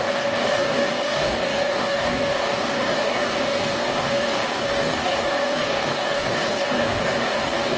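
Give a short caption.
Laser engraver running while it engraves a laptop lid, its head sweeping back and forth: a steady mechanical hum with one strong steady tone.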